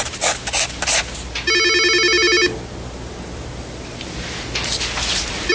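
Landline telephone ringing twice, each ring about a second long, the second starting near the end. Before the first ring there are a few short scratching strokes, like a pencil on paper.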